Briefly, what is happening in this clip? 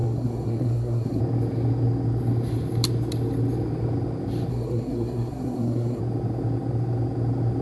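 A steady low mechanical hum with several steady tones above it, and a few faint clicks.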